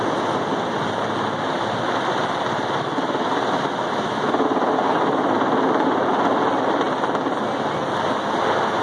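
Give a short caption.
Helicopter hovering overhead: a steady, loud rush of rotor and engine noise with a low, even hum underneath.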